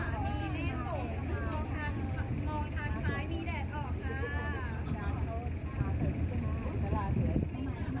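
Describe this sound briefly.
People talking over the steady low drone of a canal boat's engine.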